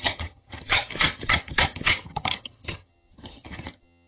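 Tarot cards being shuffled and handled by hand: a quick, irregular run of crisp card flicks and snaps for about three seconds, dying away near the end.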